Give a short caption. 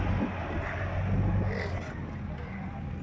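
Heavy digger's diesel engine running, its pitch and level rising and falling as it works, with stones clattering as it knocks down a stone wall.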